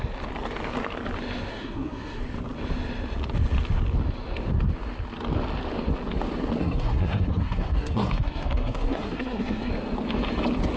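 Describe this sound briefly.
Mountain bike being ridden along a dirt trail: wind buffets the microphone over a steady rumble of tyre noise, with frequent knocks and rattles as the bike goes over bumps.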